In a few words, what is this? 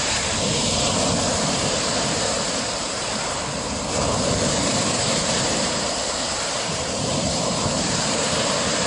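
waves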